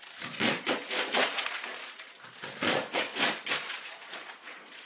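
Chef's knife dicing a red onion on a cutting board: crisp crunching cuts, each ending in a knock of the blade on the board, in two runs of quick strokes with a short lull between.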